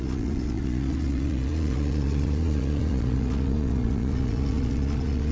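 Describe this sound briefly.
Suzuki 600 sport bike's inline-four engine starting from cold.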